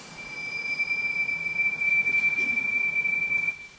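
Sound-system feedback: a single high, pure whistling tone that swells over about a second, holds steady, then cuts off suddenly near the end.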